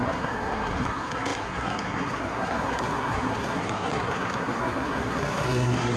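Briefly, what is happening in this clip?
Road traffic: vehicles passing on a street, their noise swelling and fading, with wind on the microphone.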